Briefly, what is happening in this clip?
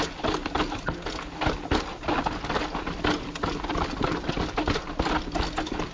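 Mountain bike clattering and rattling over a rough, bumpy trail: a dense run of irregular knocks and rattles from the bike jolting over the ground, over a steady hum.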